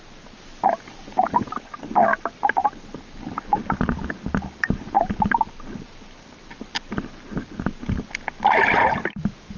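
Muffled underwater sound picked up through a submerged camera's housing: irregular clicks, knocks and gurgles, with a louder gurgling rush about nine seconds in.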